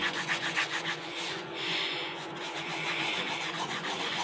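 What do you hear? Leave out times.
Wooden pencil scratching on paper close to the microphone, in quick continuous back-and-forth strokes as a drawing is shaded in.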